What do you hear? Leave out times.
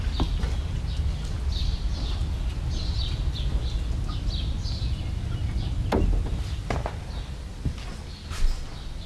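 Small birds chirping over and over, short high calls repeated throughout, with a few sharp knocks and a low steady rumble underneath.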